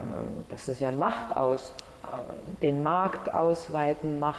Museum, Swakopmund, Namibia - Die Deutsche Kolonialzeit....
Maria Fisch grants me a special guided tour through the Swakopmund Museum...
Maria Fisch spent 20 years in the Kavango area, first as a doctor then as ethnographer. She published many books on the history, culture and languages of the area.
3 January 2009, ~15:00